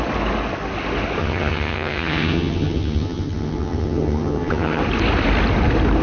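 Sea waves washing in, a steady hiss of surf that swells about two seconds in and again near the end, over a low hum.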